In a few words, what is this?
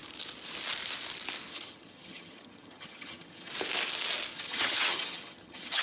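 bubble wrap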